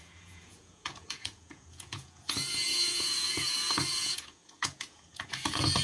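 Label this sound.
electric screwdriver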